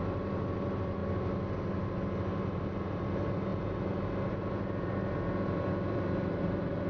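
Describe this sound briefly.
Schweizer 300 light helicopter running steadily, heard from inside the cockpit: a constant drone of its piston engine and rotor, holding several steady tones with no change in pitch or level.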